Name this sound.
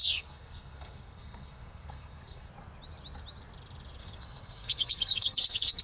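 songbird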